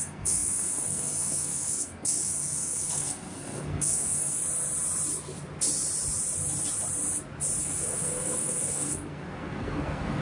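Automatic spray-painting machine's spray gun hissing in repeated passes of about one and a half seconds, cutting off briefly between each. The spray stops about nine seconds in, leaving a lower, steady machine hum.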